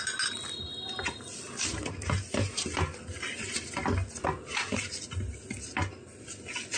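Rice-flour dough being kneaded by hand in a stainless steel bowl: irregular dull thuds with sharp clinks and knocks of the metal bowl, about one or two a second.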